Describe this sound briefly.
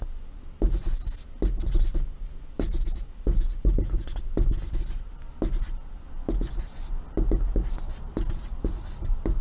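Felt-tip marker scribbling across a drawing surface in a quick series of short scratchy strokes with light taps of the pen tip between them.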